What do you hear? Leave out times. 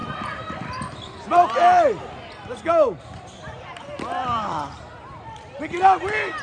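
Basketball play on a hardwood court: sneakers squeak in short rising-and-falling chirps that come in clusters, a ball bounces, and voices call out in the gym.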